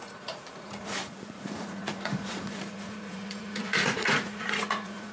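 Oven door opened and a metal baking tray with a loaf pulled out along the oven rack, clattering in a few sharp knocks about four seconds in. A steady low hum runs underneath and stops near the end.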